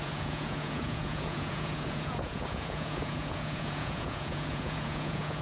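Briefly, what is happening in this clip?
Motorboat engine running steadily at towing speed, a constant low drone, with wind buffeting the microphone and the wake churning behind the stern.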